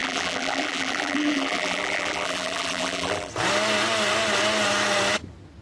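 Mueller personal blender's motor running in pulses, churning ice cream and milk into a milkshake. It makes a loud whine that wavers in pitch under the load. It breaks off for a moment about three and a half seconds in, stops near the end, then starts again just at the close.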